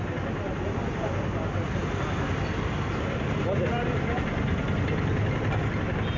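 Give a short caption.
Street traffic noise: vehicle engines running, with a few short horn toots and background voices.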